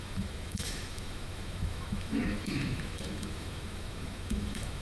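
A handful of scattered clicks from a laptop being operated, one sharp click about half a second in and fainter ones later, over a low room hum.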